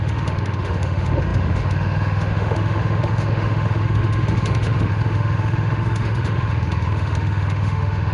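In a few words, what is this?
engine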